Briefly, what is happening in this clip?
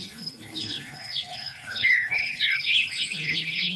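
Many small birds chirping and twittering in a dense, continuous chorus of quick high chirps, faint, over a low steady hum.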